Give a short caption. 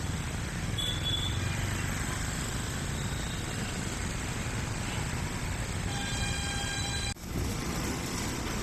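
Outdoor street ambience of traffic and background voices, in several short segments that change abruptly.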